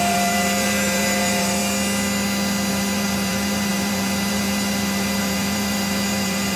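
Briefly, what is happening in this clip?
Mazak Integrex 300-IIIS's milling spindle spinning free at 12,000 rpm with no cut: a steady machine whine with a strong low hum and thin higher tones, holding speed without change.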